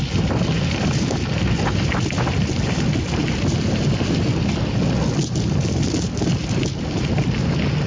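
Steady rumble of wind on the microphone and mountain bike tyres rolling over a gravel trail while riding, with a few short rattles and clicks from the bike.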